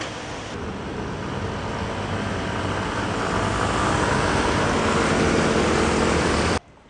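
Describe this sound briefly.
City street traffic on a wet road: cars and motor scooters passing with engines running and tyres hissing, growing louder as a group of scooters draws near.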